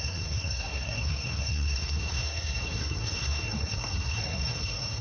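Steady low outdoor rumble under a continuous high-pitched whine, with a few faint rustles and clicks.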